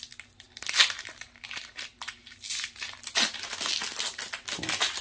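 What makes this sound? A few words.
foil wrapper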